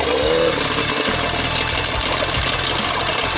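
Tohatsu 40 outboard fitted with a water-jet unit, running with a steady low engine note as the inflatable boat pulls away into the current, with a short rising-and-falling note in the first second.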